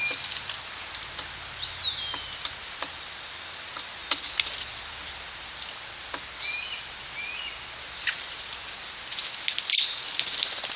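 Songbirds calling: scattered faint whistled notes and short chips, one slurred downward note a little over one and a half seconds in, and a sharp, louder chirp about nine and a half seconds in.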